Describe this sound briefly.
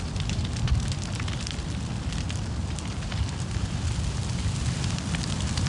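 Large brush pile of broken tree limbs burning: a steady rushing of flames with many sharp crackles and pops of burning wood throughout, over a low rumble.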